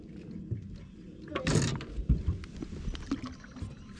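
Knocks and rustles of a bass being handled on a bass boat deck, with one louder brief rushing burst about one and a half seconds in.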